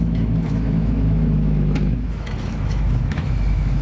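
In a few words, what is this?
pickaxe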